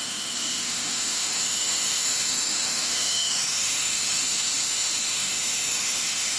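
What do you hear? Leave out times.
PE pipe extrusion line running: a steady mechanical whir with high-pitched whining tones layered over it.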